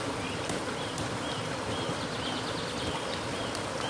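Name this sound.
stream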